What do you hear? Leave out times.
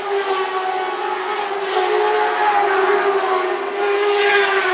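Lightning sprint cars' motorcycle engines running at high revs as the field passes in a line.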